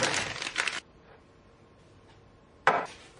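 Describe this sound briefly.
Cherries dropping off a slotted plastic spoon into a clear plastic fridge bin, a scatter of sharp clicks and clinks.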